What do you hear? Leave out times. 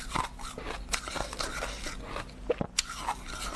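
Close-miked crunching and biting of mouthfuls of freezer-frost ice, mixed with a metal spoon scraping and scooping shaved ice in a metal bowl. The crisp crackling crunches run on densely and without pause.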